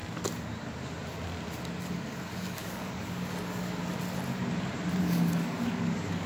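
Low, steady engine noise of passing road traffic, growing louder about five seconds in, with a few light clicks.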